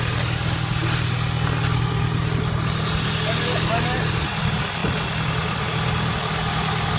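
An engine idling steadily nearby: a low, even hum that does not change.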